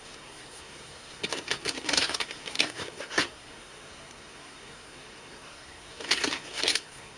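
Wooden spring clothes pegs clicking and clattering as they are clipped onto small glued wooden pieces to clamp them. Two short bursts of quick clicks, one about one and a half seconds in and another about six seconds in.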